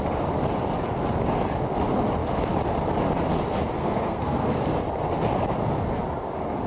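Steady rushing noise of sliding fast down a groomed snow slope: skis or board scraping over the snow, mixed with air rushing over the moving camera's microphone.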